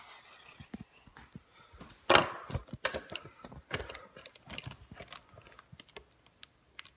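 Handling noise of a phone being moved about: a run of knocks, rubs and clatters, the loudest a sharp thump about two seconds in.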